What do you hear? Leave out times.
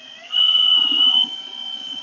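Milwaukee cordless drill spinning a buffing wheel against fresh paint on a steel toy trailer. The motor whine sags and rises as the trigger and pressure change, louder in two stretches, with a rubbing rhythm underneath.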